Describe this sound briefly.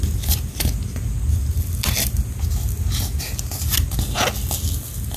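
Lego pieces being handled and clicked together, with plastic packaging rustling.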